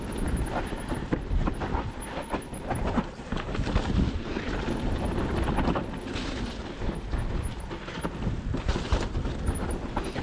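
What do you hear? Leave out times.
Mountain bike riding down a rough trail: a continuous rumble of wind on the microphone and tyres on the ground, broken by frequent knocks and rattles of the bike over bumps.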